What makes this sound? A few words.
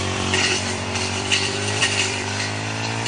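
brush cutter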